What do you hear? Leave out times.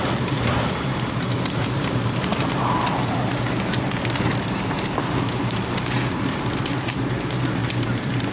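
A large farm building on fire, burning and crackling as a steady noisy hiss.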